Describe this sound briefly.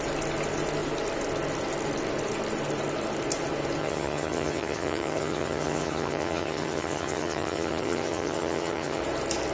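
Tomato and tamarind curry gravy simmering in a pan: a steady, low bubbling hiss, with a few faint soft ticks as the fish pieces go in.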